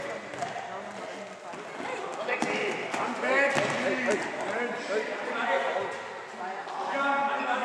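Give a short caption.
Voices shouting and calling across a reverberant sports hall.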